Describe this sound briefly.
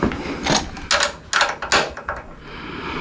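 Metal hand tools clinking and clattering: a run of sharp knocks and clacks with short scrapes between them.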